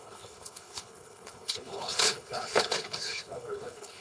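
Small plastic model kit parts being handled and fitted: a scattering of light plastic clicks and rustles, with some mumbled voice in the middle.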